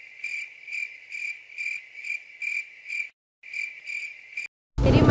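Cricket chirping in a steady high pulse, a little over two chirps a second. It breaks off abruptly into dead silence about three seconds in, resumes, and stops again near the end.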